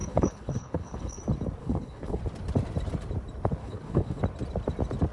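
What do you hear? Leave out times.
A vehicle driving on a rough dirt road, heard from inside the cab: a steady low rumble with constant irregular knocks and rattles as it bounces over the uneven surface.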